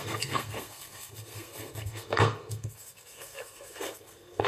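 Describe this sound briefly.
Ink blending brush rubbed and swirled over cardstock in short scratchy bursts with pauses between them.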